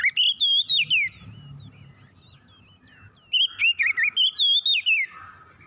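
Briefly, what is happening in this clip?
Oriental magpie-robin singing.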